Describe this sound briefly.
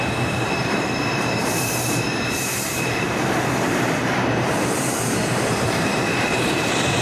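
New York City subway train pulling into an underground station: a steady loud roar of wheels on rail with a held high tone.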